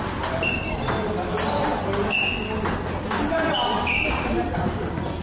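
Table tennis balls clicking off bats and tables in rallies, an irregular run of sharp pings several times a second, with voices murmuring in the hall.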